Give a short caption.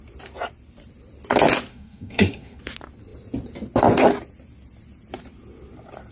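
Small screwdriver tip scraping and clicking against the plastic battery bay of a ThinkPad T460 laptop while prying at a stuck rubber stopper: scattered light clicks.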